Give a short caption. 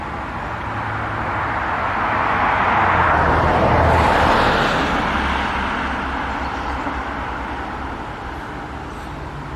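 Road traffic noise.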